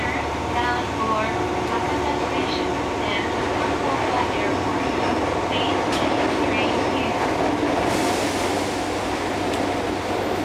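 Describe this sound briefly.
Cabin sound of a Fukuoka City Subway 1000N series car running between stations.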